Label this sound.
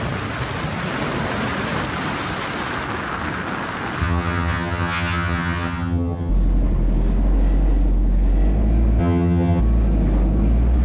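car engine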